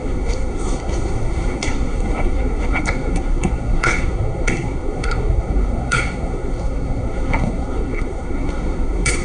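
A person chewing a mouthful of steak close to the microphone, with many small wet mouth clicks and smacks. A few sharper clicks stand out, the loudest about four seconds in.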